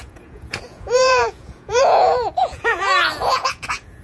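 Baby laughing in three high-pitched bouts, the last a quick run of short laughs.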